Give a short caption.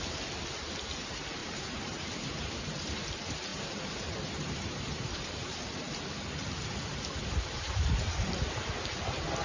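Heavy rain pouring steadily on the paving and garden.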